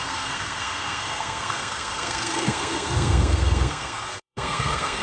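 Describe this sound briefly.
Riding a two-wheeler on the road: steady engine and road noise.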